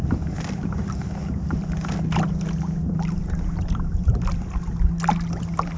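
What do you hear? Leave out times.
Hobie Pro Angler kayak's drive running with a steady low hum as the boat moves, with scattered light clicks and knocks from the hull and gear.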